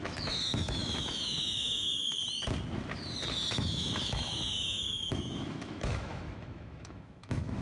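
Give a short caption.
Aerial fireworks display: a rapid run of bangs and crackles from bursting shells over a low rumble.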